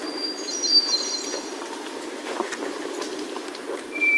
Mikisew Provincial Park, Canada - Hermit thrushes
Hermit thrushes calling in the woods, at the end of a beaver pond. Telinga stereo parabolic mic with Tascam DR-680mkII recorder. EQ and levels post-processing.